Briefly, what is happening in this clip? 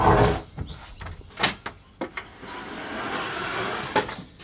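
A large sheet of thick plywood scraping and sliding as it is carried and pushed across a pair of folding workbenches, with a few sharp knocks as it bumps and settles on them.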